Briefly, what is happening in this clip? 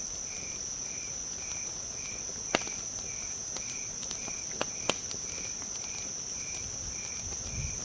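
Wood campfire crackling, with a few sharp pops, over a steady high insect drone and a cricket chirping at an even pace.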